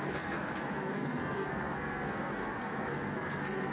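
A steady low rumble of background noise, with faint scratchy strokes of a marker writing on a whiteboard.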